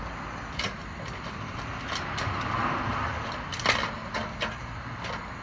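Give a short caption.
Dog eating from a bowl, with scattered sharp clicks and licks.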